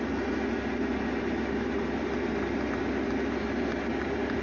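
Chinese diesel air heater running at full burn, its blower fan pushing hot air out in a steady, even hum.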